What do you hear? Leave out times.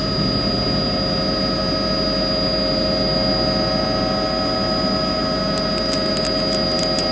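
Helicopter running steadily in flight, recorded from on board: a constant whine over a rushing noise, unchanging throughout.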